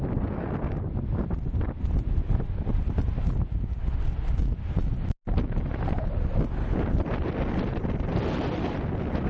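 Strong wind buffeting the camera's microphone, a rough low rumble that rises and falls in gusts. The sound cuts out completely for an instant a little past halfway through.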